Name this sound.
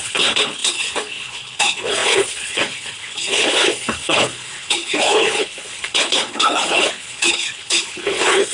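pot stirring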